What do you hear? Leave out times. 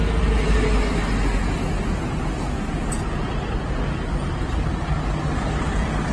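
City road traffic: cars, buses and trucks passing in a steady rumble of engines and tyres.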